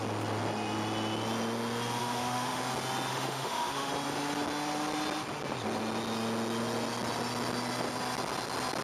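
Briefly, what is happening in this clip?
BMW E34 race car's engine heard from inside the stripped cabin, pulling hard through the gears.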